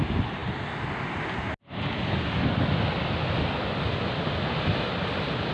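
Düden Waterfall pouring off the cliff into the sea: a steady rushing of falling water, with wind buffeting the microphone. The sound cuts out for a moment just under two seconds in.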